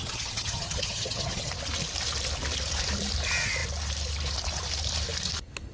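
Water from a hose pouring and splashing onto boiled macaroni in a plastic colander, a steady gushing that stops abruptly about five and a half seconds in, followed by a few light clicks.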